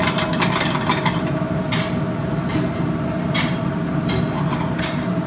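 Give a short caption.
Steady roar and hum of a commercial kitchen's gas range and ventilation.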